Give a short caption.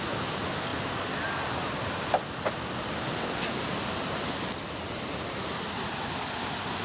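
Steady rushing of a nearby river, an even hiss of running water.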